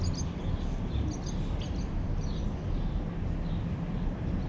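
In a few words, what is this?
traffic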